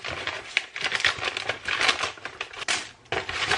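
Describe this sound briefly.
Kitchen prep handling: plastic packaging rustling and crinkling, with dishes and utensils clinking on the counter.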